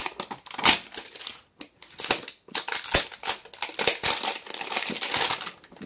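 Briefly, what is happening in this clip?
Clear plastic shrink-wrap being torn and crinkled off a smartphone box, with sharp crackles and rustles.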